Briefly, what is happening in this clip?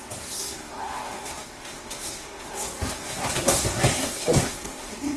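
Two grapplers wrestling on foam mats: bare feet scuffing and stamping, and hands and bodies slapping together, with short grunts and hard breathing between.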